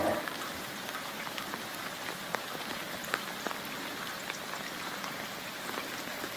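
Submersible pump humming, cutting out under half a second in; it is a pump that runs almost constantly. After it, rain falling steadily with scattered drips.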